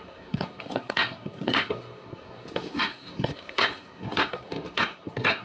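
Kitchen knife slicing through a raw carrot and knocking on a wooden cutting board, in irregular strokes about two a second.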